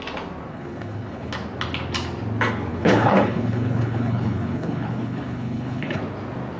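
Plastic and metal parts of an office chair clicking and knocking as they are handled and fitted together, with the loudest knock, a quick double clunk, a little over two and a half seconds in. A faint low hum runs under the middle of it.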